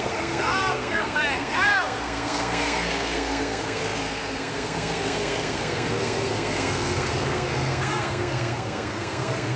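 A pack of dirt-track sport mod race cars running hard around the track, their engines a steady, continuous roar. A high voice yells a few short calls about half a second in and once more near the end.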